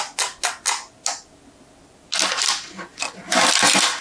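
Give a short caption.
Crisp baked banana chips being peeled off parchment baking paper: crackling paper rustles and quick sharp clicks as the dry chips come free and are piled together.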